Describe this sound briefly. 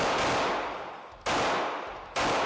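An FN 509 Tactical 9mm pistol fired without a suppressor.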